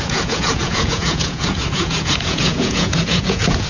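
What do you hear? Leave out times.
Hand pruning saw cutting through a tree branch in quick back-and-forth strokes.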